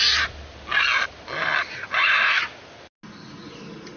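Japanese macaque calling: four loud, sharp cries in quick succession, each under a second long, with the last and longest ending about two and a half seconds in.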